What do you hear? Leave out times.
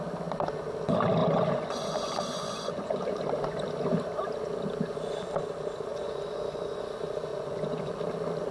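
Scuba diver breathing through a regulator underwater.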